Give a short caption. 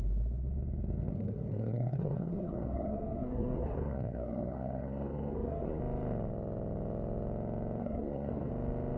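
Ford Mustang on its stock exhaust, heard from close behind the car, accelerating hard.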